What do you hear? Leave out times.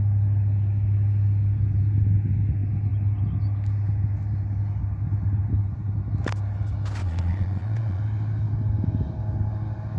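Fendt 409 Vario tractor's four-cylinder diesel running at a steady speed while mowing with a Pöttinger mower: a constant low drone.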